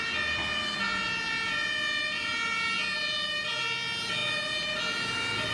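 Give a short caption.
German two-tone Martinshorn sirens of several fire engines under emergency signal, their high-low tones alternating and overlapping out of step.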